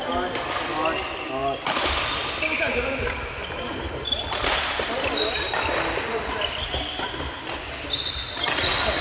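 Badminton play across a gym hall: a few sharp racket strikes on shuttlecocks ringing in the hall, short high squeaks of sneakers on the wooden court floor, and players' voices in the background.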